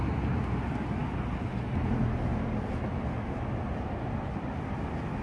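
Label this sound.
road traffic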